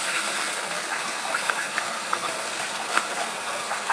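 Hand-cut potato fries deep-frying in hot peanut oil, a steady sizzle with small crackles and pops.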